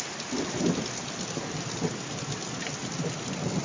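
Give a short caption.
Heavy downpour falling steadily, with water running off a roof edge.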